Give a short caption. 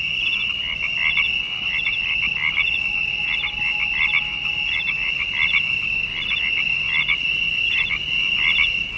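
Frog chorus.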